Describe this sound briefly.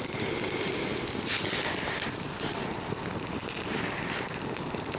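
Wood campfire crackling.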